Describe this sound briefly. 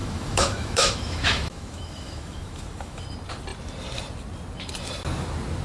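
Small metal parts being handled and fitted, giving scattered light clicks, clinks and taps.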